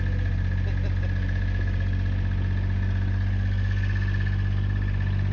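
Engine of a small green utility vehicle running steadily as it drives slowly. It makes a constant low hum with a steady high whine above it.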